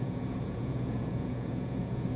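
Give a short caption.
A steady, unchanging low mechanical hum, with no starts or stops.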